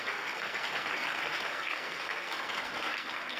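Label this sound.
applause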